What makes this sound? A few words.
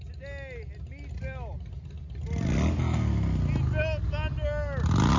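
motorcycle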